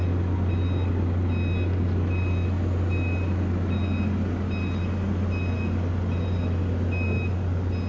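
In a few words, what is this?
reversing alarm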